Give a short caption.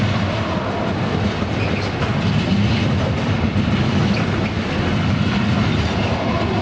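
Container freight wagons rolling past close by, steel wheels running on the rails in a steady loud rumble.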